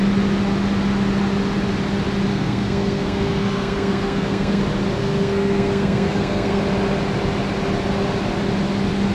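Turbulent water rushing and churning in a steady roar of white noise, with a steady low mechanical hum running under it.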